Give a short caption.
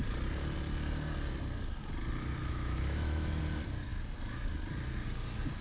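Off-road motorcycle engines running through a practice run, revving up and easing off over and over.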